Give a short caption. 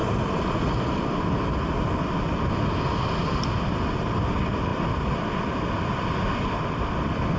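Sea waves washing in steadily.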